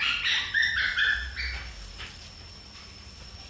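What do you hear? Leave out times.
Animal calling.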